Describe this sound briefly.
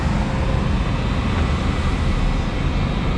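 Steady low rumble of street traffic while a coffee vending machine dispenses coffee into a paper cup.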